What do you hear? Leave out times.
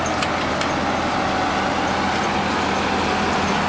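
John Deere 9560 WTS combine harvester running, a steady engine drone with machinery hum.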